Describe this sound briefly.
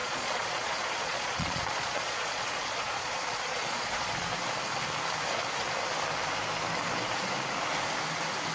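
Steady hiss of a pot of layered vegetables and cabbage cooking on a gas stove.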